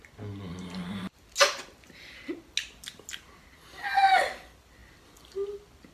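Kissing and lip smacking: a low hum, then a sharp wet smack of lips about one and a half seconds in, followed by a few small smacks as the lips part and the condiment is tasted. A short voiced sound near the middle is the loudest thing.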